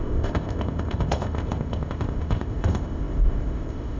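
Typing on a computer keyboard: an irregular run of key clicks, with one louder click a little under three seconds in.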